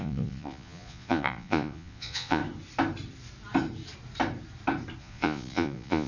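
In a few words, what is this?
meat cleaver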